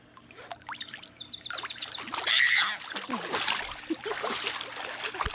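Pool water splashing as a baby slaps the surface with his hands, heaviest about two to three seconds in.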